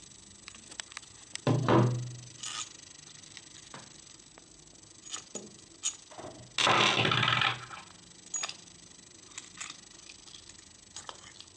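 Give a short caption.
Handling noise as a 3D-printed plastic extruder body, large printed gear and steel hobbed bolt are taken apart by hand so a metal washer can be removed: scattered light clicks of plastic and metal parts.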